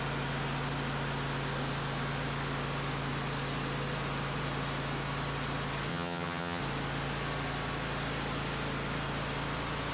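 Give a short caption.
Portable band sawmill's engine running steadily under load as the band blade cuts a board from a dark cherry log.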